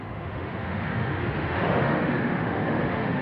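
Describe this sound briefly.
Boeing 747 jet engines on the runway.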